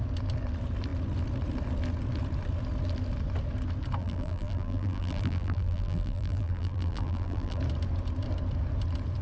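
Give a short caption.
Steady low rumble and hum of a wheeled vehicle in motion, with faint scattered ticks over it.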